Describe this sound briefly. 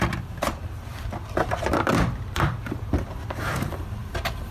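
Clear plastic compartment organizer boxes being handled: irregular plastic clicks, taps and knocks as the boxes are moved and set down and their lids and contents shift.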